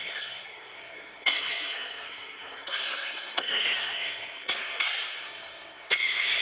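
Steel pitching horseshoes clanging against the stakes and each other on several courts: about six sharp metallic clanks at irregular intervals, each ringing out and echoing in the large hall.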